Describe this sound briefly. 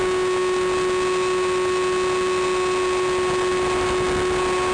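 A few faint knocks.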